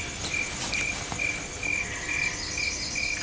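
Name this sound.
cricket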